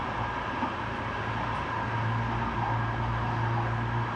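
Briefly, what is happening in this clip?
Train running along the track at speed: a steady rolling noise with a constant high whine.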